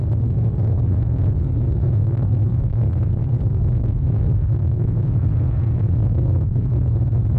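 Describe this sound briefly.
Steady, loud low rumble with a hiss above it that never changes, typical of wind and outdoor noise picked up by an exposed nest-camera microphone.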